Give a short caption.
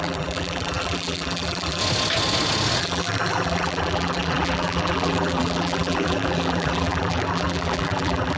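BMW 3 Series estate patrol car's engine running as the car backs up and drives across gravel, tyres rolling over the loose surface.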